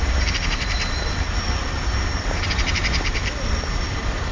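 Low rumble of a diesel freight train approaching slowly. Over it, a short high chirping trill comes in bursts of about a second, twice, roughly two and a half seconds apart.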